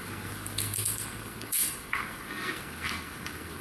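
Small metallic clicks and taps as an M5 bolt and wing nut are handled and fitted through a drilled oak handle, the sharpest click a little under two seconds in. A faint low hum sits underneath and fades about one and a half seconds in.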